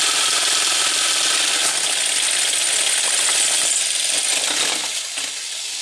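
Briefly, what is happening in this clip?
A LEGO electric motor turns the crank and pistons of a LEGO V-twin engine model, making a fast, steady rattle of plastic parts. It runs briefly, starts and stops in short spells.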